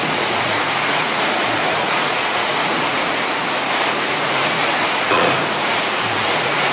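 Steady background hiss with a faint low hum coming and going, and one sharp click about five seconds in.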